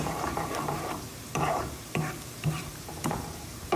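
Eggs sizzling in hot oil in a frying pan while a plastic slotted spoon breaks them up and scrambles them, its scraping strokes against the pan coming about every half second.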